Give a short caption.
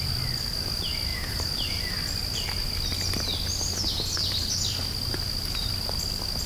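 Evening chorus of insects: a steady high-pitched drone that runs on almost without a break, with birds chirping in short clustered bursts over it and a faint low hum underneath.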